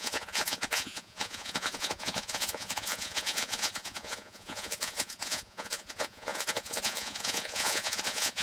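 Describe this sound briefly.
Metal wire lath being handled and laid over felt paper on a shower floor: irregular rustling and scraping.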